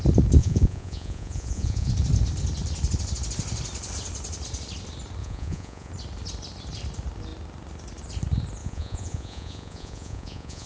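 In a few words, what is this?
bird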